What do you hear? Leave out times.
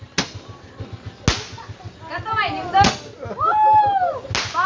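Consumer fireworks going off.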